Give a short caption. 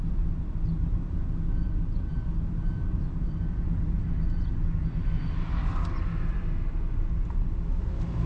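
Mazda Roadster (ND MX-5) on the move: steady low engine and road rumble from the car. Several brief swells of rushing noise rise and fade over it.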